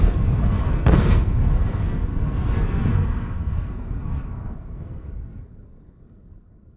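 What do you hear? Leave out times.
Explosive demolition charges detonating.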